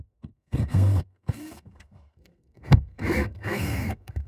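Torx screws being turned out of the glove box underside with a screwdriver, a scraping, squeaky turning sound in several short spells whose pitch rises and falls.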